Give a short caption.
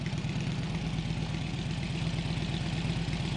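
1946 Indian Chief's flathead V-twin, warmed up, running steadily at low revs.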